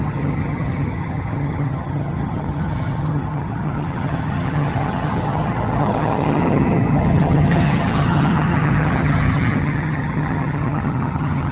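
Road traffic: a vehicle drives past, growing louder to a peak about seven and a half seconds in and then fading, over a steady low engine hum.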